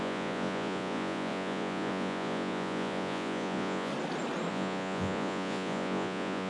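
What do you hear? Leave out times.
Steady rushing of a stream's running water, with a few faint high chirps here and there.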